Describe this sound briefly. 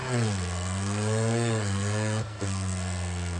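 Diesel tractor engine revved hard through a front-wheels-up stunt.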